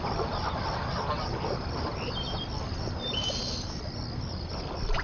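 Marsh ambience: insects trilling in a steady pulse of about four beats a second, with a few short bird chirps. A brief hiss comes about halfway through, and a sharp click near the end.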